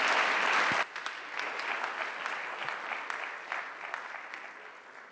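Audience applause, dense at first, dropping abruptly about a second in to thinner clapping that fades out toward the end.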